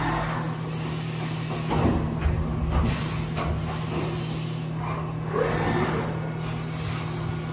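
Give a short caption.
Haas CNC vertical mill cutting a part under flood coolant.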